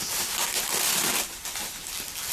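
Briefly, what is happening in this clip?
Bubble wrap and plastic packaging crinkling and rustling as hands pull it apart and cut it open with a box cutter, in irregular bursts with many sharp crackles.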